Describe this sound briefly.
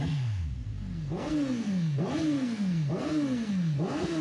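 Kawasaki Ninja 1000's inline-four engine idling and being blipped on the throttle through its exhaust.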